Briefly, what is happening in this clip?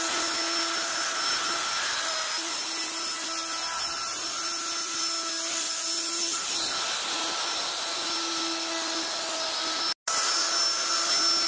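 Handheld electric plunge router running at high speed with its bit cutting a relief pattern into a wooden panel, a steady high whine.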